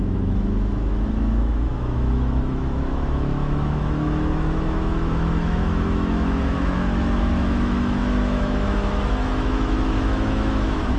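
Subaru FB25 2.5-litre flat-four engine at full throttle on a dyno run, heard from inside the car, its revs climbing slowly and steadily for about eleven seconds and then dropping off near the end as the throttle is released.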